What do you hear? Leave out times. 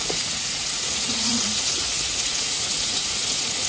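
Hot oil sizzling over chili flakes and sesame seeds in a steel bowl while a spoon stirs them.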